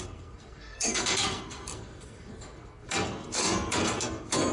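Stainless-steel cat cage door being unlatched and opened by hand. Its metal latch and door bars clank and rattle in several sharp knocks.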